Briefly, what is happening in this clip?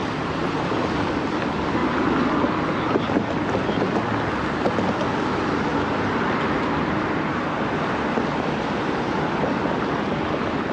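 Steady rushing noise of city traffic mixed with wind on the microphone of a bike-mounted action camera riding along a downtown street.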